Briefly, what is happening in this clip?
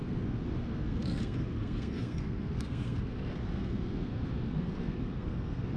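Steady roar of turbulent water pouring out below a dam's open spillway gates.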